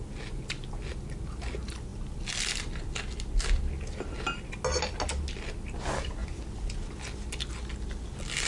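Close-up sounds of biting and chewing grilled cuttlefish: a string of short, irregular mouth noises and clicks.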